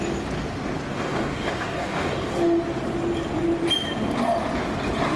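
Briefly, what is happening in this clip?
Alstom Citadis 402 low-floor tram running towards the listener on street track: a steady rumble of wheels on rail and running gear.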